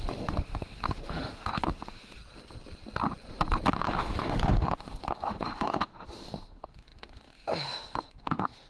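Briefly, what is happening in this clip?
Mountain bike rolling over a rough forest dirt trail: tyres crunching on dirt and the chain and frame rattling and knocking over bumps.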